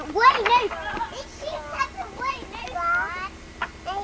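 A toddler's voice babbling and squealing in short, high-pitched calls, without clear words.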